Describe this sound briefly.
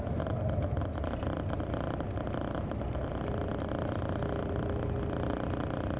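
Detroit Diesel Series 60 engine of a 2002 MCI D4000 coach, heard from the rear seats, running with a steady low drone that shifts a little in pitch and level.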